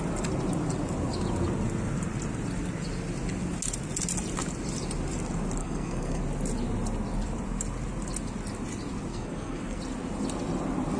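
A dog chewing and smacking on pieces of meat from a stainless steel bowl, with a few sharp clicks about three and a half seconds in.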